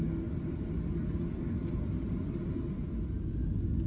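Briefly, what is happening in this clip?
Jet airliner cabin noise while taxiing: a steady low engine rumble heard from inside the cabin.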